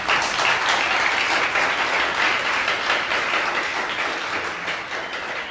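Audience applauding, breaking out all at once and slowly thinning out toward the end.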